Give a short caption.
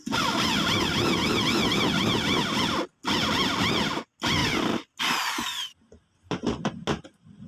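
Power drill running in five bursts, boring into a pine rail, its motor whine wavering up and down in pitch under the trigger and the load.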